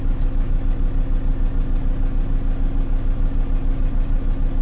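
Vehicle engine running steadily, heard from inside the car, with an even low throb about eight times a second.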